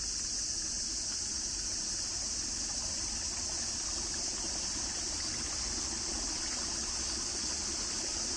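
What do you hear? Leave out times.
Steady flow of a small stream trickling over stones, under a constant high-pitched drone of insects.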